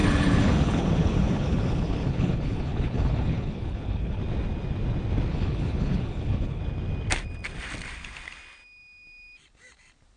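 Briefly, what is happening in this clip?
Bixler radio-control plane heard from a camera on board: its electric motor and propeller run at a steady pitch.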